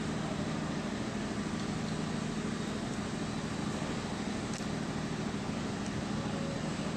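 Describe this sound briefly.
A steady low machine hum over a faint hiss, unchanging throughout.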